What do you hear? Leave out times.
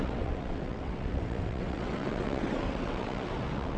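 Small waves breaking and washing up a sandy shore, with wind buffeting the microphone.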